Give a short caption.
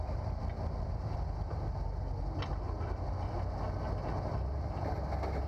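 Off-road rock crawler's engine running steadily under load as it climbs a steep rock ledge: a continuous low rumble.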